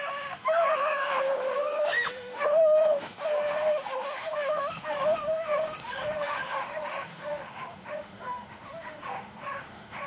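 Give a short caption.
A pack of young beagles baying and barking on the track of a cottontail rabbit, several voices crying over one another.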